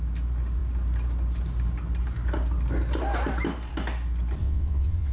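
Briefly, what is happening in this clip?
Hand ratchet on a long socket extension clicking and clinking irregularly as the shifter's mounting bolts are tightened, over a steady low hum.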